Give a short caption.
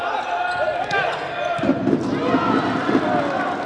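Indoor futsal court sounds: sneakers squeaking on the wooden floor and ball thuds, with players' shouts and crowd noise.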